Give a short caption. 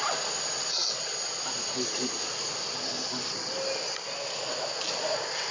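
Steady high-pitched buzzing of insects in the trees, holding two fixed pitches.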